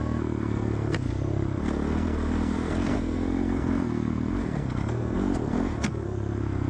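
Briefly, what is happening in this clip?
Dirt bike engine ridden hard, its revs repeatedly rising and falling as the rider accelerates, shifts and backs off. A few sharp knocks come from the bike over the rough trail.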